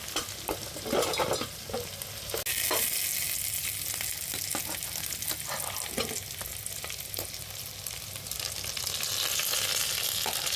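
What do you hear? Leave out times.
Food sizzling in a frying pan as it is stirred, with sharp clicks and knocks of the spoon against the pan.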